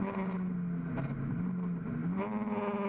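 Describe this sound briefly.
Mk1 Toyota MR2 race car's mid-mounted four-cylinder engine under hard acceleration, heard from inside the stripped cabin.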